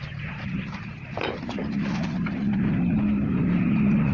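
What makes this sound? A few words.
engine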